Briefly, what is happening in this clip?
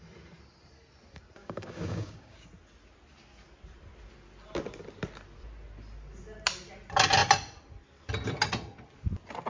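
Kitchen handling sounds.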